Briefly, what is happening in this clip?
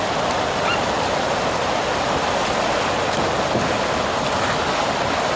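Water pouring over a river weir, a steady rush of white water.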